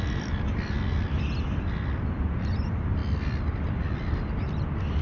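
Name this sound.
bird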